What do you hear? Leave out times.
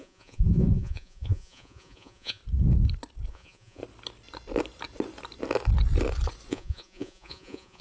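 Close-miked chewing of crunchy papdi chaat.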